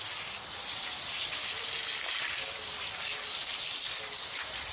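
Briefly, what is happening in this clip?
Water from a garden hose pouring and splashing onto potting soil and leaves in flowerpots.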